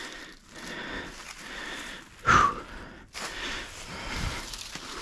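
Hard, heavy breathing close to the microphone, with one sharp ringing knock about two and a half seconds in.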